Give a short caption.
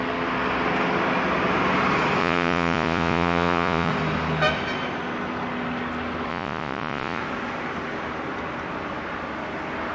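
Blackpool Balloon double-deck trams running on street track amid road traffic, a steady rumble and hiss.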